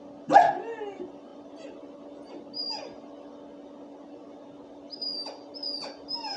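A dog gives one sharp bark about half a second in, then whines in short high-pitched whimpers, three of them close together near the end.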